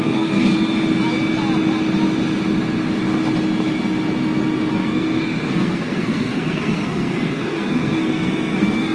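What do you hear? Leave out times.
Cotton module truck's diesel engine running steadily under load with a whine from its drive, as the tilted bed takes on a cotton module.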